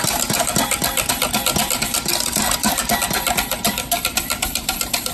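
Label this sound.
stirring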